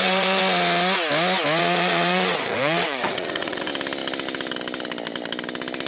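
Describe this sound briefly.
Two-stroke Echo chainsaw revved repeatedly.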